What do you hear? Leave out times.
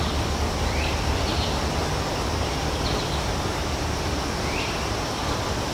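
Outdoor nature ambience: a steady even hiss with a low hum beneath it. Birds give short calls scattered through it: a few quick rising chirps and several brief single notes.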